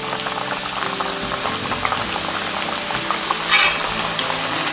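Wheat-flour mathri pieces deep-frying in hot oil in a wok, bubbling and crackling steadily with many small pops. One brief louder noise comes a little before the end.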